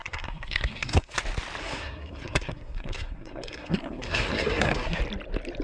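Cliff jump into the sea with a GoPro: air buffeting the camera's microphone during the fall, a loud plunge into the water about a second in, then the muffled rush and gurgle of bubbles with the camera underwater.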